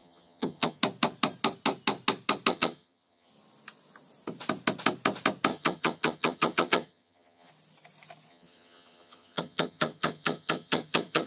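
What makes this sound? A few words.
hammer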